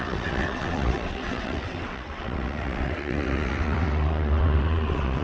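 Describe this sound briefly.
A CSX intermodal freight train's cars rolling past on the rails.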